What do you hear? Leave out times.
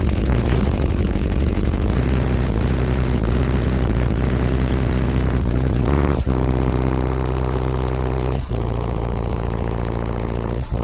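Very loud bass played through a car audio system's 15-inch Avatar STU subwoofers on a 20,000-watt amplifier, heard inside the car's cabin.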